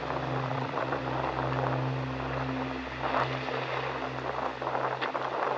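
A steady low hum, like a motor, under a constant rushing hiss like wind, with a brief dip in the hum a little past the middle.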